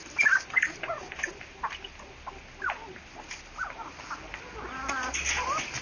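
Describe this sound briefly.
Fowl clucking and calling.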